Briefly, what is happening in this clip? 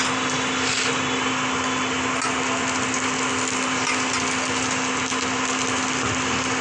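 Bread rolls shallow-frying in hot oil in a kadai: a steady sizzle, with a metal spatula clicking against the pan now and then as the rolls are turned.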